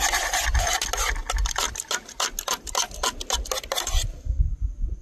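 A metal spoon scraping and clicking against a small metal camp pot while scooping out thick gravy: a quick run of scrapes, then scattered clicks, stopping about three and a half seconds in.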